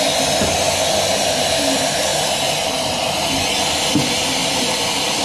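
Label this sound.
boiling-water tap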